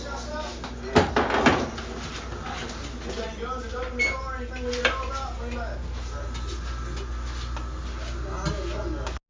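Oven door of an electric range pulled open, a few clunks and rattles about one and a half seconds in, with a steady low hum under it.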